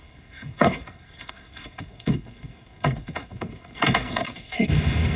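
A few small sharp plastic clicks and rattles as an orange wiring-harness connector is worked loose and unplugged by hand, with a cluster of clicks just after four seconds. A low steady background noise comes in near the end.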